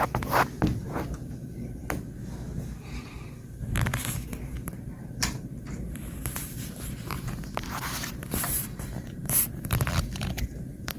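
Handling and rustling noise with scattered sharp clicks and taps, the loudest two about a half and one and a half seconds in, then short bursts of rustling.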